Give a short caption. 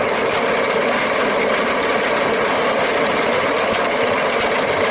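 Antique wooden threshing machine running steadily while threshing sheaves of grain, a continuous mechanical rattle of its moving parts.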